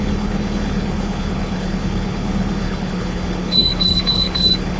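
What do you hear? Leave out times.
2004 Toyota Camry idling, a steady low hum inside the cabin.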